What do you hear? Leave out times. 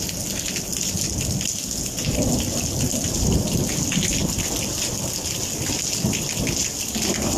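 Rain falling steadily with a constant hiss of drops, while thunder rumbles low underneath.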